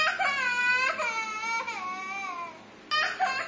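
A toddler crying in long, high-pitched wails, one after another, each sliding down in pitch, with a short break about two and a half seconds in before the crying starts again.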